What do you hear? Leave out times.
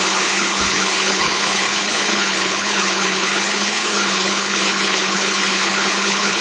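Bullet-style personal blender running steadily at full speed, emulsifying chickpea water, mustard, vinegar and oil into a thick mayonnaise.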